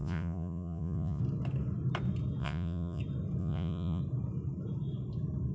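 Steady low rumble of a two-wheeler ridden along a city road, with engine and road noise, and a few sharp clicks, two of them close together about one and a half seconds in.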